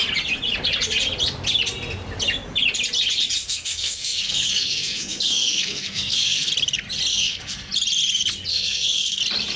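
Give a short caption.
Baby lovebirds calling: a fast, almost unbroken stream of high-pitched chirps.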